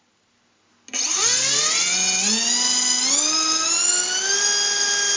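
T-Motor F3 1806 brushless motor spinning a four-blade 4-inch KingKong 4x4x4 propeller on a thrust test stand, run up by hand on 3S. After about a second of quiet it starts with a whine that climbs in steps as the throttle is opened, then holds steady at a high pitch.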